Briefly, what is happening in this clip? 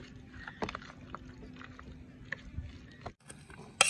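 A spoon stirring chopped salsa in a glass dish, with small scattered clicks.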